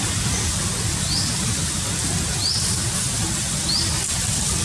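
Steady low outdoor rumble with short, high, rising chirps repeating about once every second or so.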